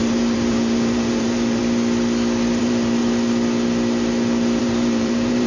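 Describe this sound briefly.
A machine humming steadily at one low pitch, with a few higher fixed tones above it over an even hiss; it does not change.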